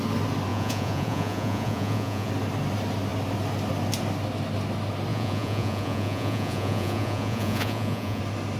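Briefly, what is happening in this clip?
Pump-action shotgun firing four shots of Shooter shells, hot loads called very loud.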